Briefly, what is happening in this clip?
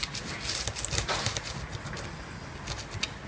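Paint being dabbed through a flexible plastic stencil onto a paper tag.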